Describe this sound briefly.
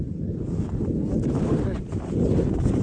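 Wind buffeting the camera microphone in a steady low rumble.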